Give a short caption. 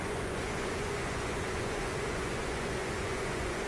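Electric motor and propeller of an FPV model aircraft running steadily under loud wind rush on its onboard camera.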